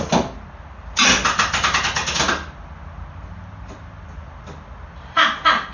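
Starter cranking a 1982 Pontiac Trans Am's engine in three short tries, the longest about a second and a half, without the engine catching. It is a cold start after a month of sitting, on a battery too weak to start it.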